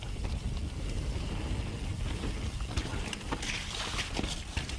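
Nukeproof Mega 290 downhill mountain bike descending a rough trail: wind buffeting the microphone over a steady low rumble of tyres on dirt and rock, with scattered clicks and knocks from chain and suspension, and a louder spell of tyre hiss on loose ground about three seconds in.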